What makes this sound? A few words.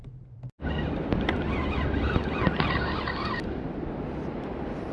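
kayak fishing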